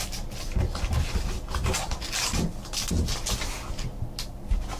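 Hands handling and tearing open a small cardboard trading-card box: scattered cardboard rustles, taps and clicks, with one louder sharp sound about three seconds in.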